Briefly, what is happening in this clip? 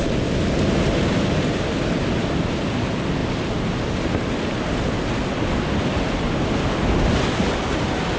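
Whitewater rapids rushing loudly around a kayak, heard close up as a steady roar of churning water.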